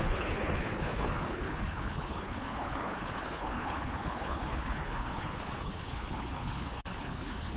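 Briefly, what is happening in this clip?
City street traffic: a steady wash of road noise, with vehicles passing in two swells.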